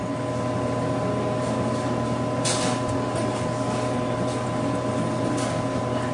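A steady mechanical hum: a low drone with a couple of fainter steady higher tones over a noise haze, with a short hiss about two and a half seconds in and another about five and a half seconds in.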